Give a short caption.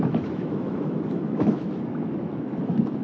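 Small ocean waves lapping and slapping against a plastic kayak hull, with wind on the microphone; a few sharper slaps stand out.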